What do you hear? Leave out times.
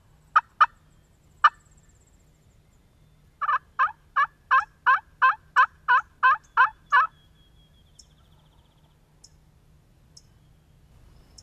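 Turkey clucks and yelps: about ten sharp single clucks spaced irregularly.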